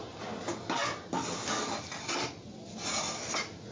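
A metal utensil scraping against steel cookware, with a few sharp clinks, as thick, hot Mysore pak mixture is scraped out and spread on a steel plate.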